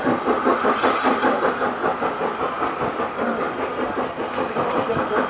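Steam-hauled passenger train running past close by, with a fast, even clatter of wheels and carriages.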